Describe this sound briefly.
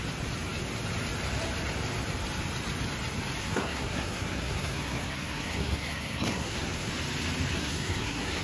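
High-pressure car-wash hoses spraying water and foam, a steady spray.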